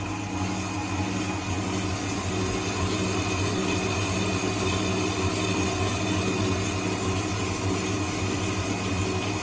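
Electric mixer with a dough hook running steadily at speed 2, kneading a yeast dough: a constant motor hum with a low drone.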